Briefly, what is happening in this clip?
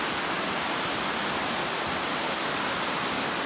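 Water tumbling down a broad, low rocky cascade into a pool: a steady, even rushing that does not change.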